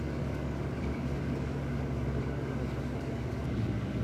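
Airport apron shuttle bus running, heard from inside its cabin: a steady, loud low engine drone.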